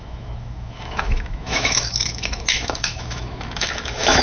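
Hands handling hard Lego plastic parts and a battery box over a thin plastic bag: soft crinkling of the bag with a scatter of sharp plastic clicks, the loudest a little under three seconds in and a quick cluster near the end.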